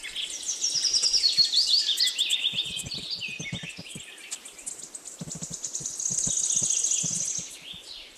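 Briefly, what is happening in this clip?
Birds chirping and singing in quick, stepped, falling phrases.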